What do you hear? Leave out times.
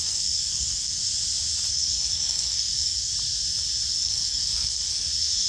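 Steady, high-pitched drone of an insect chorus.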